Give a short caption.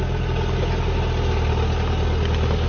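Engine of a heavily loaded logging truck running at low speed as it crawls over rough ground.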